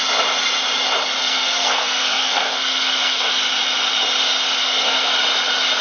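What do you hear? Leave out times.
Handheld plasma cutter cutting through a steel tube: a loud, steady hiss and crackle of the arc over a steady hum.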